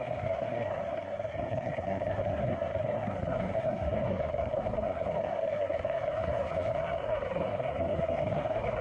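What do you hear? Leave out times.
Radio-controlled scale Volvo wheel loader driving, giving a steady engine-like drone.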